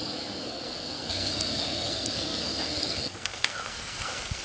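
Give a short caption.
Egg bajjis deep-frying in hot oil in a wok, sizzling and crackling.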